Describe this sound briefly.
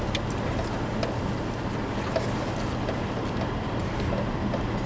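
Subaru's 2.5-litre SOHC flat-four engine running steadily as the car crawls along a rough dirt trail, heard from inside the cabin.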